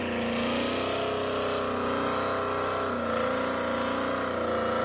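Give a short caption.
Supercharged V8 of a modified Ford SVT Lightning pickup (full bolt-ons and cams) held at high revs through a burnout.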